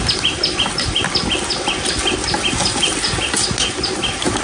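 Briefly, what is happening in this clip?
Split-bamboo tongs clicking and knocking against the wooden sticks of a grill rack as fish are turned over a fire.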